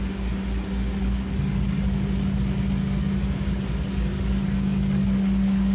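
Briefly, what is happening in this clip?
Shapeoko CNC router's spindle running steadily as its bit carves lettering into a wooden board, a constant hum with a low rumble underneath.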